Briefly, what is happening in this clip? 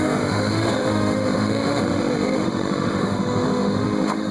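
Quad bike (ATV) engines.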